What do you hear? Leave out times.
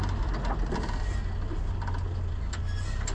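Engine of an off-road vehicle running as a steady low rumble, with scattered clicks and knocks of body rattle.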